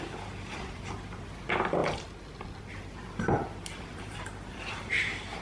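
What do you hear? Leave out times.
Kitchen handling sounds: a handful of short, scattered knocks and clicks from food going into a steel soup pot and hands working on a wooden cutting board.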